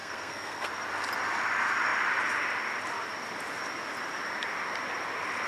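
A vehicle passing on the road, its tyre noise swelling to a peak about one and a half seconds in and slowly fading away.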